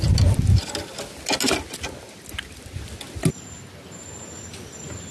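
Hands handling a just-caught giant freshwater prawn and fishing tackle in a wooden boat: soft rustling and a few small clicks, then one sharp knock about three and a half seconds in.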